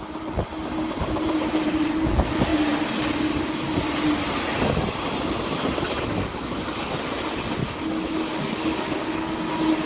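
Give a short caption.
Two coupled SBB RABDe 500 ICN tilting electric trains passing through the station at speed: a steady rolling rush with many wheel clicks over the rail joints and a steady hum from the drive.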